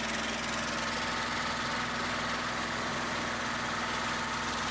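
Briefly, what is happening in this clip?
BJR Falcon 40 articulated tractor's engine running steadily at an even speed, heard from the driver's seat.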